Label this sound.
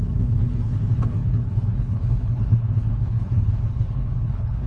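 car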